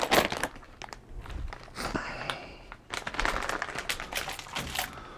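Plastic packaging crinkling and rustling as it is handled, with irregular crackles throughout.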